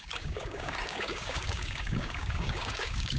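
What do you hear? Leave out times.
Kayak paddles dipping and pulling through calm water, with water trickling and dripping off the blades. Wind rumbles on the microphone underneath.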